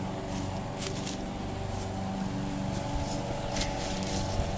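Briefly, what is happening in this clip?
Steady low motor hum in the background, even in pitch throughout, like a small engine running. Scattered sharp clicks and scrapes of hand digging in soil.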